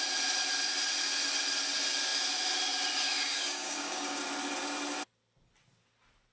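Grizzly G0803 9-inch benchtop band saw running and cutting wood, a steady pitched machine sound that starts suddenly just after the start and cuts off abruptly about five seconds in.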